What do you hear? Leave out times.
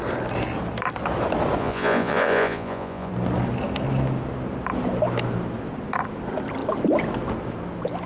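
Small boat on a river while a fish is played on rod and reel: water noise at the hull, with scattered knocks and clicks of the fishing tackle and boat being handled.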